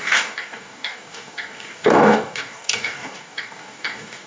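Kitchen knife knocking on a cutting board while chicken is cut up: a few scattered knocks and clicks, with one louder clatter about two seconds in.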